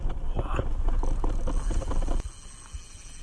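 Wind buffeting a camera microphone held close to a fishing rod and reel, with irregular knocks and rubbing of handling noise. About two and a half seconds in it drops abruptly to a much quieter background.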